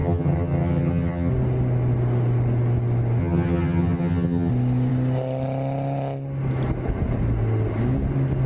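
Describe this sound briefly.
Volkswagen Golf VI R's turbocharged 2.0-litre four-cylinder heard at its twin tailpipes while driving, through a 200-cell metal-catalyst downpipe, a straight centre pipe and the stock rear muffler.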